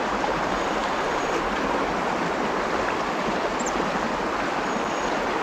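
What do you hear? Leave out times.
A fast, swollen river rushing over a shallow riffle, making a steady, even sound of running water.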